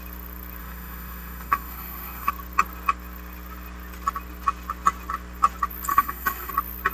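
Radio Shack Armatron toy robot arm's mechanism clicking faintly and irregularly as it is worked by its controls, a few clicks at first and then many in quick succession from about halfway through.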